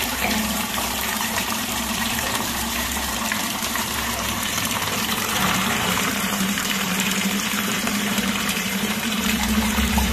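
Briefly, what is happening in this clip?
Steady rush of water flowing below a dam.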